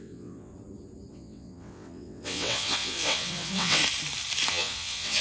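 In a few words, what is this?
frying pan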